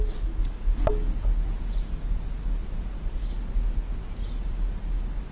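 Two sharp knocks about a second apart, each leaving a brief ringing tone, over faint high chirps that repeat roughly once a second.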